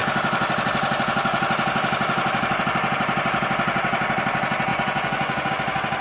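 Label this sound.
sawmill engine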